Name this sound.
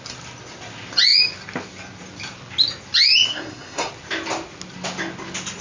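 canary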